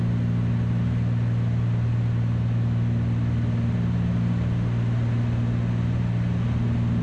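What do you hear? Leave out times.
Cessna 310's two six-cylinder piston engines and propellers droning steadily, heard inside the cockpit in flight.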